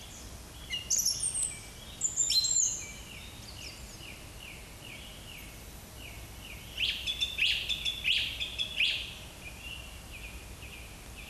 Smetanovy sady, Olomouc
early morning in Smetanovy sady